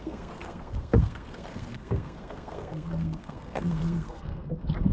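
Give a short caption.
Kayak paddling on open water: a double-bladed paddle dipping and splashing in short repeated strokes, with water lapping at the plastic hull.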